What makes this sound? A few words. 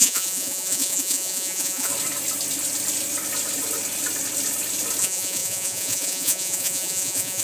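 boiler fan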